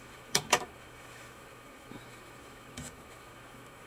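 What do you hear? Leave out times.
Scissors snipping through cotton crochet yarn.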